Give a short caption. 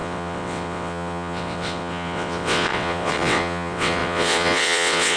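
Aluminium skylight frame parts knocking and scraping against each other and the metal bench as they are fitted together.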